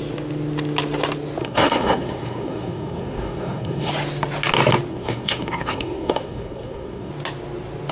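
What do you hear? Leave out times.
Plastic shrink wrap crinkling and tearing as it is pulled off a VHS tape case by hand.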